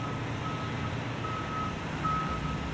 BU Union, Vestal, NY, USA - Binghamton University Union Bus Stop
A populated bus stop used by hundreds of students. The rumbling of buses followed by the occasional conversations of university students. Recorded with binaural microphones.